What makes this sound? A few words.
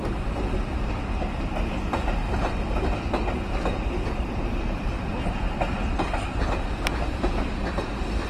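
steam train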